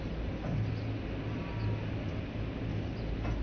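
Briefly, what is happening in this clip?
Cattle being loaded into a livestock trailer: a steady low rumble runs throughout.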